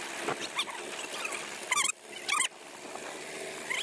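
John Deere tractor engine running as the tractor works through deep mud, with two short, sharp squeals about one and a half and two seconds in.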